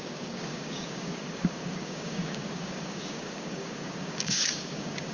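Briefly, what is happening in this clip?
Airsoft guns firing.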